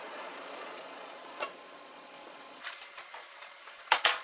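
Powder-bed 3D printer running as its roller and carriage spread a layer of powder across the build bed, a steady mechanical noise. Near the end come a few sharp clacks, the loudest sounds.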